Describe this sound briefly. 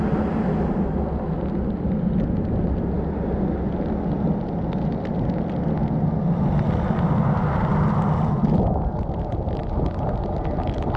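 Automatic car wash heard from a camera on the car.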